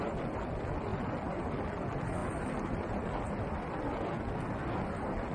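Steady rush of wind on the microphone of a vehicle-mounted camera, over the low rumble of a vehicle driving along a wet dirt road.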